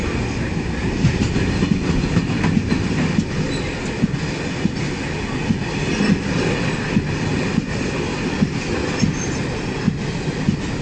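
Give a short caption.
Freight train of covered wagons rolling past close by behind an electric locomotive: a steady rumble of wheels on rail, with regular sharp clacks as the wheelsets cross rail joints.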